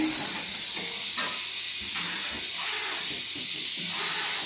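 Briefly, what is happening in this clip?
Automatic screen printing machine and its automatic feeding table running.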